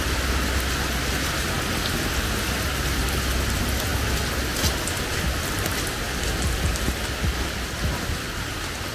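Steady rain falling on grass, leaves and a stone path, with a few louder drops pattering in the second half.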